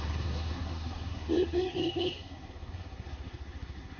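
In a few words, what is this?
motorcycle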